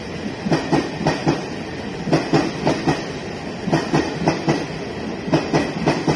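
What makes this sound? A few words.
train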